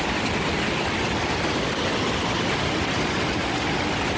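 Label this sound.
water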